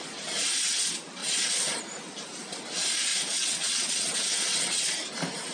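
Folded paper towel rubbing finishing oil into an end-grain wooden cutting board: a series of faint, uneven scratchy swishes, one per wiping stroke.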